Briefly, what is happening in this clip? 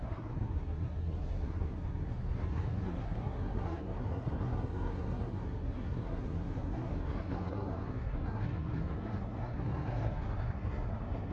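Steady wind buffeting on an action camera's microphone during a ride on a Honda PCX 125 scooter, with the scooter's single-cylinder engine and road noise underneath.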